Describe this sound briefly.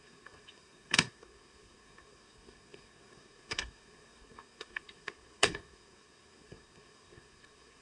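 A screwdriver working the last case screw into the plastic underside of an HP Mini 110 netbook.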